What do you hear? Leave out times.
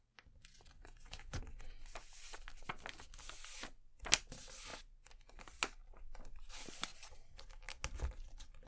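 A sheet of paper rustling and crinkling as it is folded by hand into a paper airplane, with fingers pressing and sliding along the creases.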